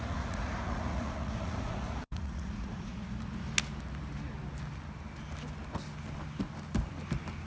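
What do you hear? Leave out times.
Irregular thuds of a gymnast landing and rebounding on an inflatable air track while tumbling.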